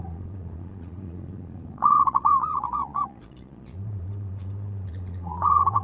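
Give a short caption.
Zebra dove (perkutut) cooing.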